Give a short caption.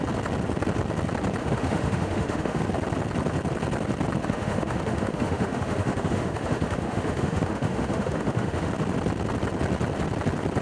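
Aircraft in flight heard from on board: a loud, steady drone with a fast, even chop, typical of a helicopter's rotor and engine.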